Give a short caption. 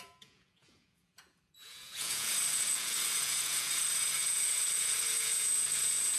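A DeWalt cordless drill runs at speed with a 3 mm high-speed steel bit, drilling a pilot hole through a galvanised steel trunking lid into a wooden backing block. A few light handling knocks come first.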